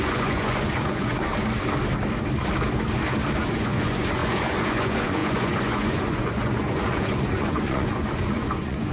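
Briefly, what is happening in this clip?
Rough sea: steady noise of waves and surf with wind buffeting the microphone, swelling a little at times.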